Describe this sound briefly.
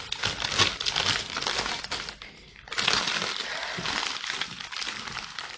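Paper wrapper of a Burger King Whopper crinkling and crumpling as it is unwrapped by hand, in irregular rustling stretches.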